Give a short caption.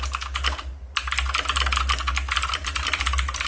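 Typing on a computer keyboard: a fast, continuous run of keystrokes.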